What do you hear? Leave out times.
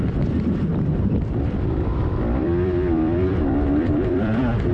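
Dirt bike engine running under hard throttle.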